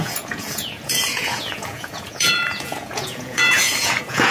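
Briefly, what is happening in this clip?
Long steel spatula stirring fish curry in a metal kadai, scraping and clinking against the pan.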